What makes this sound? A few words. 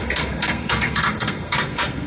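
metal utensils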